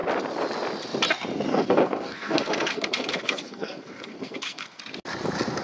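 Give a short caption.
Kick scooter and skateboard wheels rolling on concrete ramps, with repeated sharp clacks of decks and wheels hitting the concrete, over voices in the background.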